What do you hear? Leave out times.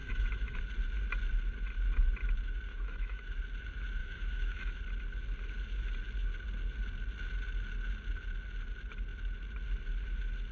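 Airflow buffeting the microphone of a camera mounted on a hang glider in flight: a steady low rumble with a constant high whistle over it.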